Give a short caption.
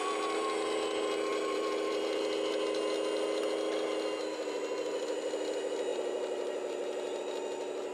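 Electric motors and gearing of a 1/14-scale radio-controlled Caterpillar road scraper whining steadily as it drives through sand with its blade lowered, scraping.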